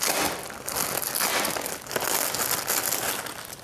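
White plastic mailer packet crinkling and rustling as hands pull and tear it open, in irregular bursts.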